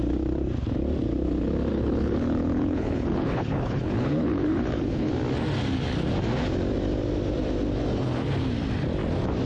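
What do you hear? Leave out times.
Dirt bike engine heard from on the bike as it is ridden around a motocross track, the revs rising and falling over and over through the corners and straights.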